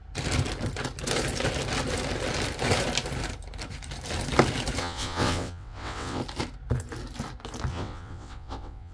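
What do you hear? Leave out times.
Costume jewelry jingling and clinking as a hand rummages through a tangled pile of metal chains, beads and faux pearls, in irregular bursts of small clicks with short pauses between.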